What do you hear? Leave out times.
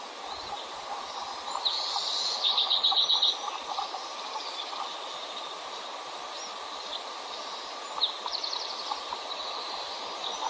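Bald eagles calling at the nest: high-pitched chattering runs of rapid piping notes.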